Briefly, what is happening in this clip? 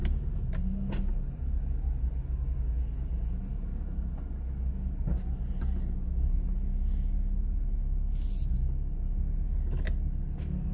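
Jeep Wrangler JL engine running at low revs, heard from inside the cabin: a steady low rumble with brief rises in revs, and scattered clicks and knocks.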